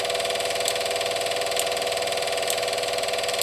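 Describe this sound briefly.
Steady mechanical hum with a faint, regular ticking that keeps an even pace throughout.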